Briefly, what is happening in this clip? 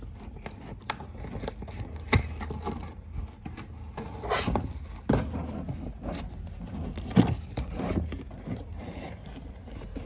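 Cardboard box being handled and opened by hand: irregular sharp taps and clicks with crinkling of cardboard and packing.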